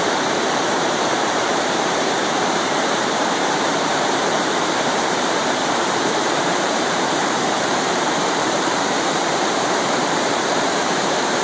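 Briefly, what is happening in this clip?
Small rocky stream rushing over flat rock ledges in shallow cascades: a steady, even rush of water.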